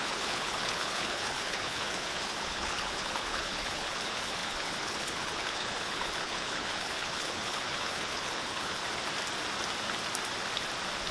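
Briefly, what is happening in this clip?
Steady rain falling.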